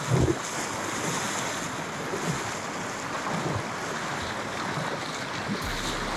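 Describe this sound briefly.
Shallow surf washing and breaking steadily around the legs of someone standing in the water.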